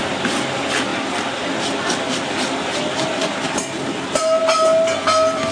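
A plastic fish scaler scraped in quick repeated strokes, about two to three a second, over the skin of a large fish on a wooden chopping block, stripping off the scales. From about four and a half seconds in, a steady high tone sounds in short pieces.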